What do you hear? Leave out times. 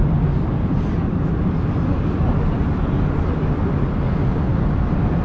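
Steady low rumble of outdoor city and harbour ambience, heaviest in the bass.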